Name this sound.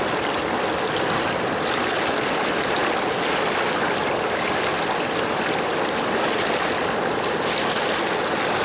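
water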